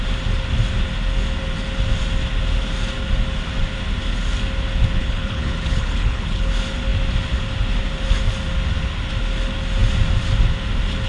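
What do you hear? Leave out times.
Bangka outrigger boat's engine running steadily while under way, a constant drone with a held tone, under heavy wind buffeting on the microphone.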